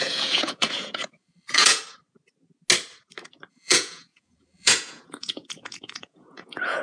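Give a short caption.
Close-miked ASMR mouth sounds: small wet clicks and smacks.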